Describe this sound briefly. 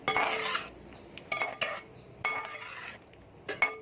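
A metal spatula stirring thick mango pickle in a metal pot, clinking and scraping against the side in irregular clusters of strokes with short pauses, each clink ringing briefly with the pot's tone.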